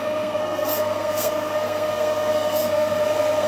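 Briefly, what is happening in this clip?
Metal lathe running with a steady gear whine, turning a bronze workpiece.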